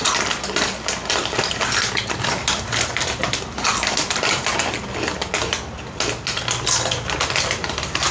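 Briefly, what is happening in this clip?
Irregular crinkling and crunching from a plastic packet of spicy Oishi snacks being handled and the crisp snacks being eaten.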